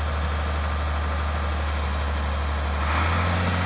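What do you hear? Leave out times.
International Harvester 1066 tractor's turbocharged six-cylinder diesel engine running steadily.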